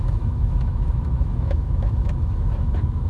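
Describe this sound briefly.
Car cabin noise while driving: a steady low rumble of engine and tyres on the road, heard from inside the car.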